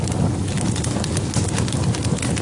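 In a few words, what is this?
crackling noise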